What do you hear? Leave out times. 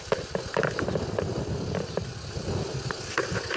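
Rattling, clicking and scraping over a low rumble, as from a camera jolting while it is carried along a street.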